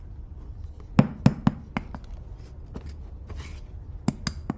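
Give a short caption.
A freshly baked sourdough loaf being handled over a cast-iron Dutch oven: a soft rustle of oven mitts.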